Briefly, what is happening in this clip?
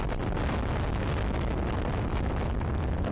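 Loud, steady wind rushing and buffeting against the microphone of a moving motorbike, with the bike's engine running under it.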